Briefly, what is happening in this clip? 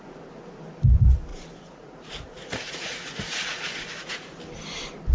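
Bench-work handling noise while servicing a spinning fishing reel.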